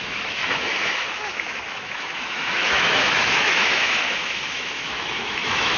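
Sea waves washing onto the beach, one surge building about two and a half seconds in and ebbing away, with another starting near the end.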